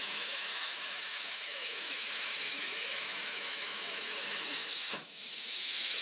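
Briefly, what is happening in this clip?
CNC plasma cutter torch cutting steel plate: a loud, steady hiss.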